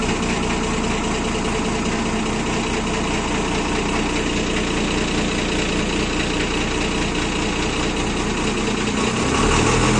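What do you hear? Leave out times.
Ten-wheel truck's diesel engine idling steadily just after starting.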